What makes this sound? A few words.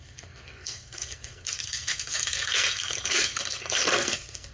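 card pack wrapper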